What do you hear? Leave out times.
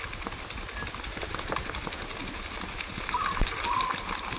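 Young cubs calling, a scattering of short squeaky contact calls repeated several times over a steady hiss.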